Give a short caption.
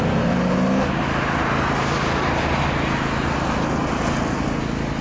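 BMW E36 M3's straight-six engine revving hard through a slalom, its pitch repeatedly climbing under throttle and dropping off between bursts.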